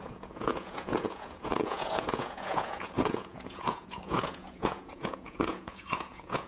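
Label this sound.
ice chewing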